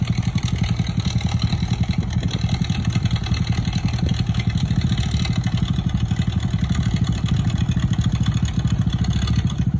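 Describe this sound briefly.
An old farm tractor's engine running steadily.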